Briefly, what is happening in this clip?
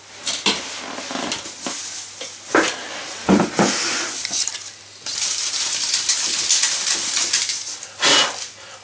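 Plastic bin liner crinkling and rustling as a cloth is shaken out over a small bin to tip eraser shavings into it.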